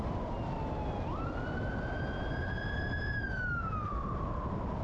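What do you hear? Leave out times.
An emergency vehicle's siren wailing over steady road and wind noise from a moving car.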